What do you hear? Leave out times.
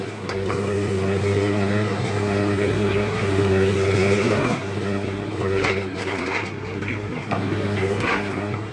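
Excavator's diesel engine running steadily under load, with metal scraping, crunching and clanking as its grapple tears at a wrecked vehicle.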